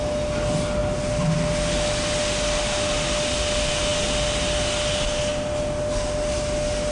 one minute for this corner: Ulica heroja Saranoviča and Kraljeviča Marka ulica
Maribor, Slovenia, 20 August